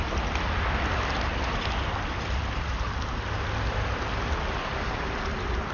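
Steady low rumble with a hiss over it and no distinct events: wind on the microphone at the seashore.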